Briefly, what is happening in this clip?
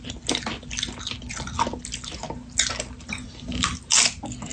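Crisp tortilla chips of loaded nachos being bitten and chewed close to the microphone: sharp, irregular crunches scattered throughout, with quieter chewing between, over a faint steady hum.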